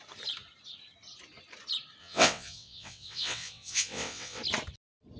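Small birds chirping now and then, over scattered sharp clicks and knocks. Near the end the sound drops out briefly and a low rumble begins.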